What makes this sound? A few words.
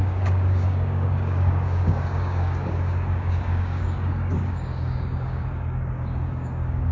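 motor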